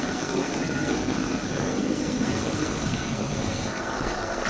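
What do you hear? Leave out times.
Hornby OO gauge Terrier model locomotive running in reverse along the track: a steady whirr from its small electric motor and gears with the wheels running on the rails.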